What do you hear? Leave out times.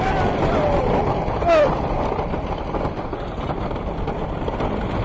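Roller coaster train running along the track at speed: a loud continuous rumble of wheels on track.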